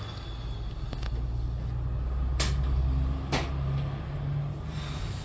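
Two sharp cracks about a second apart from a patient's lower back during a side-lying chiropractic lumbar adjustment: the joints cavitating under the thrust. A low steady rumble runs underneath.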